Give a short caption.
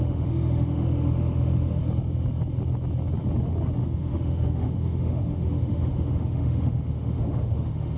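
Steady low engine drone and tyre noise of a vehicle driving along a dirt road.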